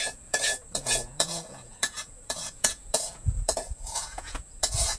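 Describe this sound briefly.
A spoon scraping and clinking against a wok as cooked sambal ikan bilis is scooped out into a bowl.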